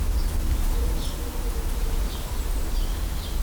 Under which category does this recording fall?
Soundscapes > Nature